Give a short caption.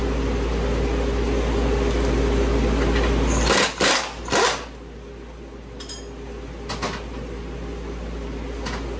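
Hammer blows on the steel shaft of a mower deck spindle assembly, driving the shaft out of its bearing housing.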